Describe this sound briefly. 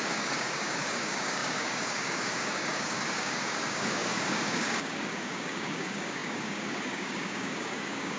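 Waterfall water rushing and splashing over rocks and a stepped stone weir.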